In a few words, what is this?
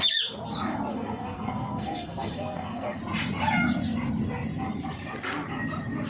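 animal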